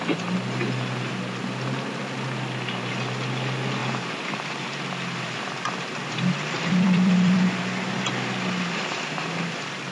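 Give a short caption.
Off-road car's engine running steadily as it drives over muddy ruts.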